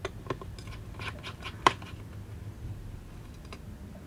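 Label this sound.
screwdriver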